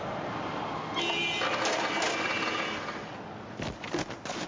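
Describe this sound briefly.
Steady whirring noise of a ceiling fan in a hot room.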